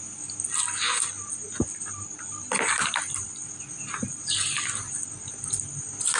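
Plastic spoon stirring thick yogurt with shredded cabbage and vegetables in a steel tray: faint wet squelches and scrapes, about five short strokes with small clicks between.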